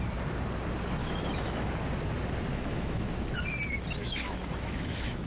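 A steady outdoor hiss of ambience with a few short, high bird chirps in the second half.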